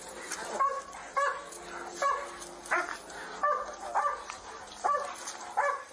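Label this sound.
dog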